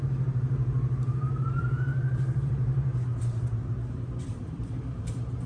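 Automatic tunnel car wash machinery running: a steady, low, pulsing hum from the motors and spinning brushes, with a faint rising whine about a second in and scattered light clicks in the second half.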